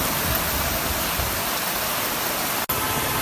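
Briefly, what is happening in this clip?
Rain and motor vehicles driving through flooded street water.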